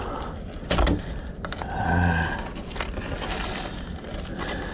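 Handling knocks as a freshly caught crucian carp is laid on a measuring board: a couple of sharp knocks about a second in, then a faint click, over a low steady background hiss.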